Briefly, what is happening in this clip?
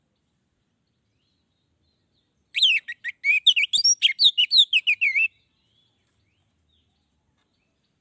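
Orange-headed thrush singing.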